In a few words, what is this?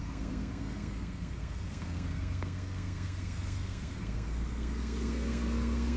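bus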